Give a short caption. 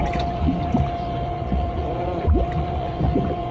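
Fishing boat on calm water.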